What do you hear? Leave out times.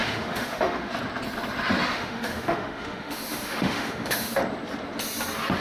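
Cardboard core cutting machine running.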